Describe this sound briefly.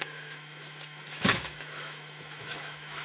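Handling and moving-about noise: a few knocks and bumps.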